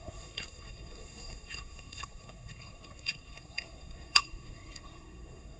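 Close-up chewing of grilled apple snail meat: wet mouth clicks and smacks at an uneven pace. One sharp click, louder than the rest, comes about four seconds in.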